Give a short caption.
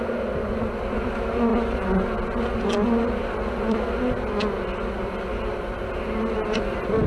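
A crowd of honeybees buzzing right at the microphone as they crawl through the perforated grid of a hive's pollen trap: a dense, steady hum. A few soft knocks sound along the way.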